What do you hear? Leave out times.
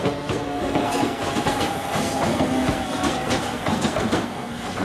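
Echizen Railway electric train passing close by, its wheels clacking over the rail joints under a steady motor whine.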